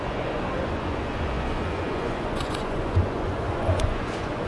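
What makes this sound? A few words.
camera shutter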